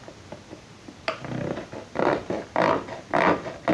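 Metal tin being sawn open by hand: a click, then a run of rasping strokes about every half second as the lid is cut.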